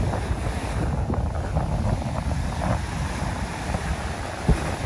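Wind buffeting the microphone in a steady low rumble, over small waves washing up the sand, with a couple of low thumps near the end.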